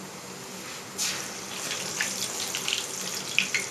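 Puri deep-frying in hot oil: a steady sizzling hiss that jumps louder about a second in and keeps going with scattered crackles and pops.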